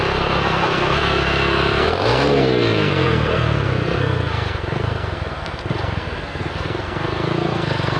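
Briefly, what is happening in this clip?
Small street motorcycle running as it is ridden, its engine note rising and falling with the throttle.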